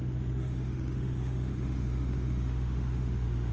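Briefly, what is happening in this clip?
Kubota LX2610 compact tractor's three-cylinder diesel engine running steadily under load, its front-mounted snowblower running and throwing snow.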